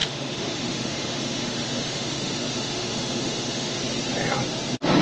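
Steady rushing background noise with a faint low hum, and one light click just after the start; it cuts off abruptly near the end.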